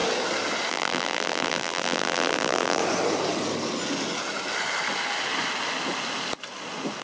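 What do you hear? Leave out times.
Cars and vans driving through shallow floodwater on a street, the tyres hissing and spraying water as they pass, one pass swelling and fading.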